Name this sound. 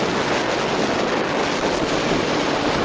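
wind noise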